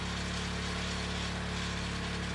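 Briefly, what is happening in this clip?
Small gasoline engine of a hydraulic log splitter running steadily.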